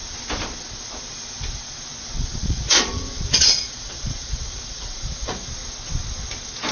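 Sharp metallic clinks of tools and fastener hardware being handled against a truck's metal grille. The loudest comes about two and a half seconds in with a brief ring, and a second follows under a second later, with a few light ticks of handling around them over a steady high hiss.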